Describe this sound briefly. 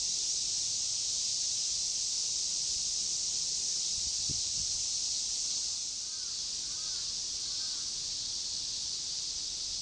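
Dense chorus of summer cicadas, a steady high sizzling buzz from many insects at once.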